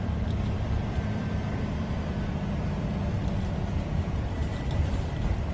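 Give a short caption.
Scania Omnidekka double-decker bus's diesel engine running, heard from inside the bus as a loud, steady low drone.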